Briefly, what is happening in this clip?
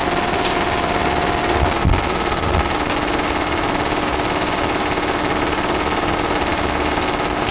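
8mm film projector running, a loud, steady mechanical clatter.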